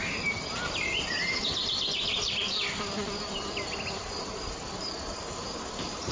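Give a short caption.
A steady high-pitched insect drone, like crickets.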